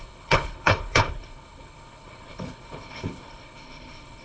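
An unincubated-to-term bantam chicken egg, dead in the shell after 24 days, tapped sharply four times against a paper plate lined with paper towel to crack the shell. Two softer knocks and faint crackling follow as the cracked shell is picked at with a thin tool.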